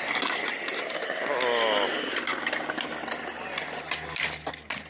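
Skateboards on concrete: a sharp, loud board clack about half a second in, then scattered smaller clacks and knocks, with a cluster around four seconds. A distant voice calls out about two seconds in.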